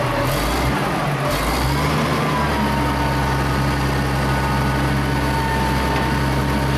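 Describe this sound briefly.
Diesel engines of snow-removal motor graders running, their pitch rising and falling several times as the revs change.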